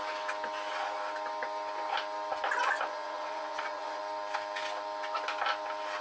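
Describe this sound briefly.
Fast-forwarded background sound of a site generator, its hum raised to a steady, higher multi-tone whine, with quick scattered clicks and taps from hand work throughout.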